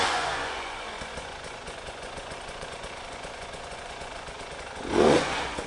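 Dirt bike engine given short bursts of throttle while picking its way over rocks: a rev dying away in the first second, low running in between, then two sharp revs rising in pitch near the end.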